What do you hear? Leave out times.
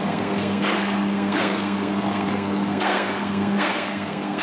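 Small peanut roasting machine running with a steady hum and rushing noise.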